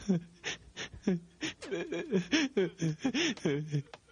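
A man sobbing in a rapid run of short, wavering, voiced sobs, about four a second, stopping about four seconds in: a put-on, tearless cry.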